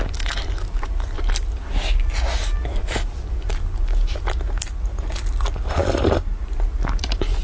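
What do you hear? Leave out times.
Close-miked wet chewing and biting of soft stuffed bread buns: many short clicks and smacks.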